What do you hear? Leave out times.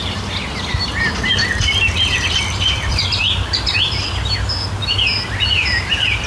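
Songbirds singing and chirping: a steady chorus of many short, high chirps and trills from several birds.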